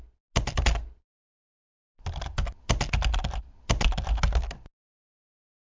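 Rapid clicking like typing on a computer keyboard, in short runs: one brief run, another about half a second later, then, after a pause, a longer run lasting nearly three seconds that stops abruptly.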